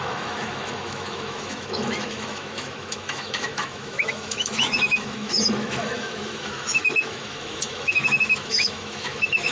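Canary nestlings cheeping in the nest: short high squeaky chirps, sparse at first and coming in quick clusters from about halfway through.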